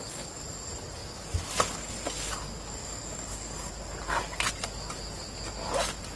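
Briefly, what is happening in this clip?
Insects trilling outdoors in a thin, steady, high-pitched tone that comes and goes, with scattered light clicks and knocks, like footsteps and handling sounds, over quiet background noise.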